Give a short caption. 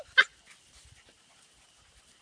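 Five-week-old Australian Labradoodle puppies giving scattered short whimpers and high squeaks, some sliding in pitch.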